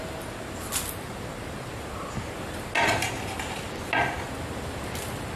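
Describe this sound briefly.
A handful of light knocks and clinks of a plate of ingredients being handled beside a stone grinding slab.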